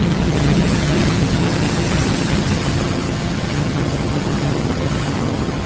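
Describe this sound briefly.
Heavy surf: a loud, steady rush of breaking waves.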